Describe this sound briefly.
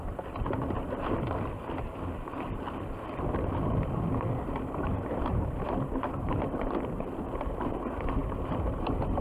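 Mountain bike riding over a grassy and dirt trail.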